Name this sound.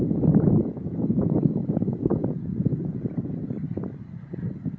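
wind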